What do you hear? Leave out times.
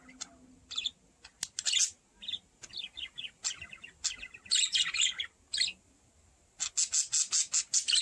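Budgerigars chirping: a near-continuous stream of short, quick chirps in irregular runs, with brief pauses between runs.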